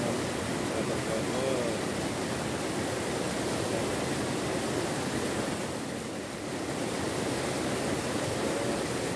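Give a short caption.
Small river waterfall pouring over a low rock ledge into a shallow pool.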